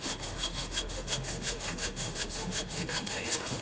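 Hand saw cutting through a water service pipe in quick, regular back-and-forth strokes: the pipe is being severed to disconnect the house's water supply.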